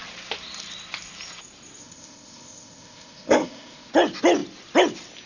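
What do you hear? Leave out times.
Dog barking: four short barks in quick succession.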